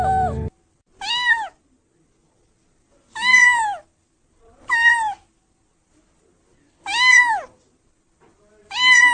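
Kittens meowing: one long, high meow that ends about half a second in, then five short, high meows that rise and fall, about two seconds apart. A low rumble sits under the first meow.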